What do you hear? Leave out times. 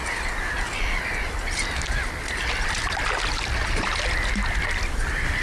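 Birds singing in a dense, continuous chorus of short chirps, with a few louder single calls, over a low rumble.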